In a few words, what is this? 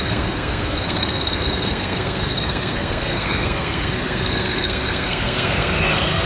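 quadcopter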